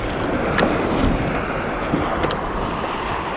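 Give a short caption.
Wind and small waves lapping around a fishing kayak on open sea: a steady rushing that swells and eases, with a few light clicks and taps.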